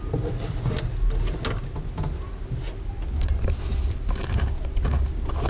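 Scattered light clicks and rustling from hands handling wiring against the car's bare sheet-metal body, with a few louder scratchy rustles in the second half.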